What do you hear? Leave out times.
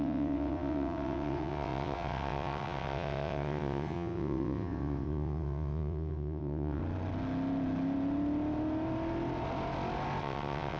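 Pavement modified race car's GM 604 crate V8, heard from inside the cockpit while lapping a short oval.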